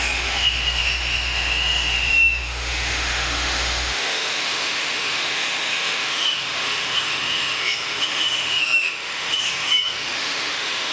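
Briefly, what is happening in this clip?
Angle grinder with a wire wheel scrubbing slag off a fresh flux-core weld on thin steel tube: a steady scratchy hiss over the motor's wavering whine.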